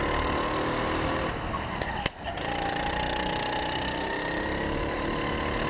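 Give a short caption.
Go-kart engine running under throttle, heard from the driver's seat: its pitch climbs and holds high on the straights.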